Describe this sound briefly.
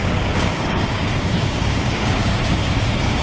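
Semi truck's diesel engine running steadily at low speed, heard from inside the cab as the truck creeps forward through a toll lane.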